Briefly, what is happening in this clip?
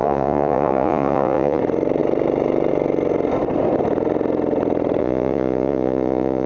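Go-kart engine running at speed, its pitch climbing slowly and steadily along the straights and dropping back briefly a few times as the kart slows for corners.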